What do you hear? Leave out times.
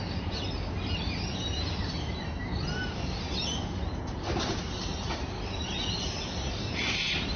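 Wild birds calling in the morning: a constant scatter of high chirps and twitters.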